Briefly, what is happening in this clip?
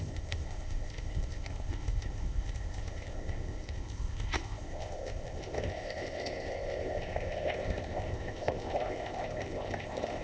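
Running water making a steady rushing, trickling sound.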